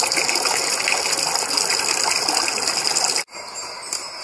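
Water splashing steadily as a jet from a fountain's metal spout falls into a stone basin. About three and a half seconds in the sound cuts off suddenly to quieter outdoor sound with a few faint clops of a horse's hooves on gravel.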